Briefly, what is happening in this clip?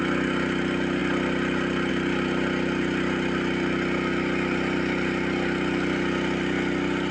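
Honda WB30XD water pump's single-cylinder four-stroke engine running steadily under load, with water gushing from the discharge outlet.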